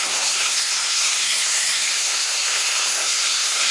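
A steady, harsh, hissing noise at an even loudness, with faint voices underneath.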